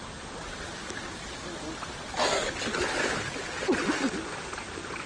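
Shallow creek water running over rock, then about two and a half seconds in a loud splash as a person slips on the wet rock and falls into the water, followed by short cries.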